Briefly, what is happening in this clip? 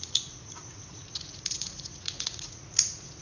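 Indian ringneck parakeet cracking and nibbling a peanut held in its foot.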